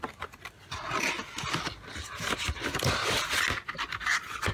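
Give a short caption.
Cardboard perfume box handled with gloved hands: card scraping and rubbing.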